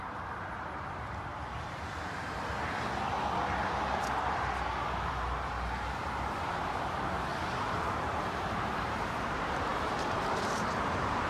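Steady road noise from passing traffic, with tyre hiss and a low rumble, growing louder about three seconds in.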